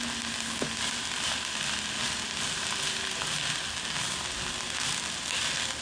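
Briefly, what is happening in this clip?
Chopped onion, green onion and king oyster mushroom sizzling steadily in oil in a hot earthenware pot (ttukbaegi) as they are sautéed. A wooden spoon scrapes and stirs them, with a few sharp clicks as it knocks against the plate and pot.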